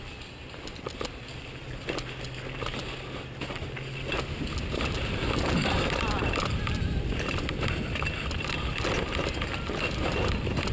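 Mountain bike rolling down a dirt and gravel singletrack: tyres crunching over loose stones, with rapid rattles and knocks from the bike over bumps. It gets louder about halfway through as speed picks up.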